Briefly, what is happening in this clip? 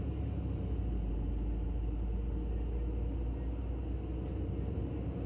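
NefAZ-5299 city bus in motion, heard from inside: a steady low engine and road rumble.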